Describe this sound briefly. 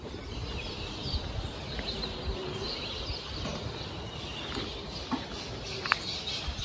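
Birds calling and chattering in the trees.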